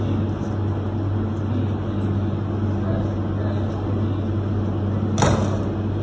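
Steady low mechanical hum of kitchen equipment, with one sharp knock about five seconds in as a knife cuts through a crusty baguette onto a plastic cutting board.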